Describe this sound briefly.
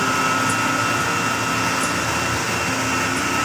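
Electric-motor-driven condenser water pumps running: a loud, steady machine hum with a high whine held throughout.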